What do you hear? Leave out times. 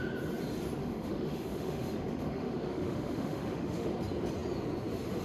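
New York City subway train running through an underground station.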